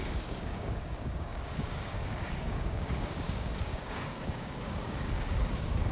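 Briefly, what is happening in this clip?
Wind buffeting a microphone.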